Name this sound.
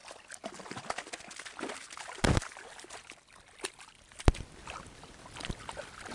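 water splashing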